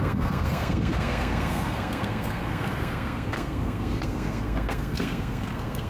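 A car engine idling: a steady low rumble, with two louder thumps in the first second and a few light clicks later on.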